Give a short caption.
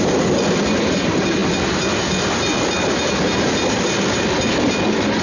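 Loaded freight cars of a manifest train (tank cars and boxcars) rolling past.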